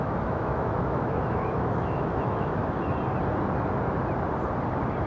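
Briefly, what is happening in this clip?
Steady outdoor background noise, a low even rumble such as distant traffic.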